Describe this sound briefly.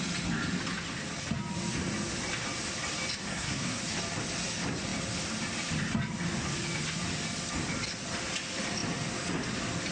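Working noise of a 31.5 kJ CNC forging hammer line forging hot steel into hand tool blanks: a loud, steady hiss and rush, with a few scattered sharp knocks.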